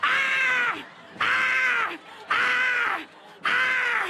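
A woman's voice imitating a dinosaur's call into a microphone: four long cries in a row, each under a second and about a second apart, each rising at the start and falling away at the end.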